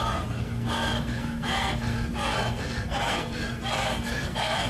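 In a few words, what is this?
breathing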